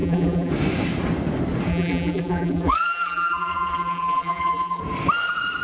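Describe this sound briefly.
The 140 C 231 Consolidation steam locomotive working a train away.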